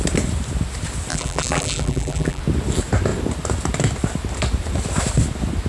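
Kittens scampering and tussling on tatami mats and climbing onto a lap: a rapid, irregular patter of soft paw thumps and small knocks.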